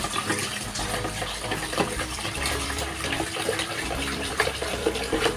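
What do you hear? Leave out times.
Water poured in a steady stream from a plastic jug into a plastic measuring jug of milky lemongrass floor-cleaner mixture, with a few knocks as the mixture is stirred by hand.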